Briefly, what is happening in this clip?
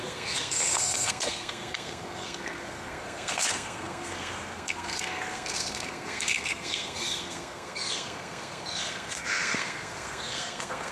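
Birds chirping with a few sharp clicks.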